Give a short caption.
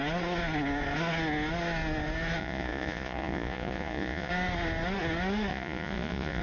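Onboard sound of a KTM 150 SX single-cylinder two-stroke motocross engine being ridden hard, its pitch rising and falling over and over as the rider accelerates, shifts and backs off through the track's corners and straights.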